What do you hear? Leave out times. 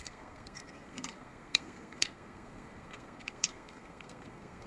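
Plastic clicks of a replacement beam wiper blade's connector being handled and pushed onto the wiper arm's hook: separate single clicks.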